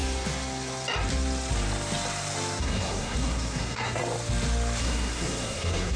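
Pork chops sizzling in hot oil in a pan as they are laid in to brown. The sizzle flares up briefly twice, about one and three and a half seconds in, as more chops go in.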